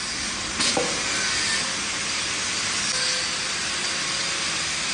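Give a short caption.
Steady air hiss around a pneumatic ultrasonic mask-welding press.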